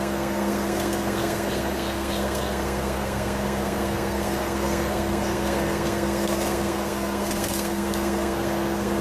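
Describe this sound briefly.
A steady machine hum of two low tones over a constant hiss, with a few faint short clicks scattered through, including a quick run of four.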